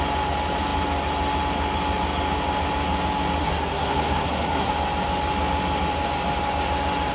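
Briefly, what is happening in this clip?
1998 Chevy C1500 pickup's engine idling steadily, heard from underneath the truck beside the starter, with a steady whine running through the idle.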